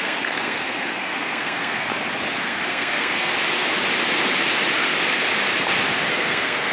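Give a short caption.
Steady rush of sea surf washing on a stony shore.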